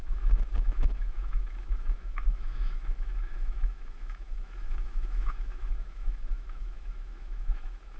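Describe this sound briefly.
Mountain bike riding over a dirt singletrack as heard from a bike- or helmet-mounted action camera: a steady low rumble of wind and tyre noise on the microphone, with scattered knocks and rattles from the bike over bumps.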